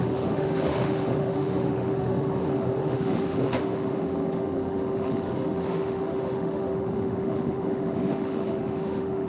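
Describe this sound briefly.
Kintetsu route bus running through city streets, heard from inside the cabin at the front: engine and road noise with a steady whine throughout.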